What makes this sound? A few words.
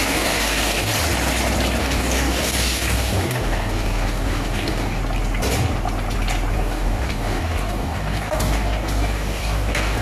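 pouring liquid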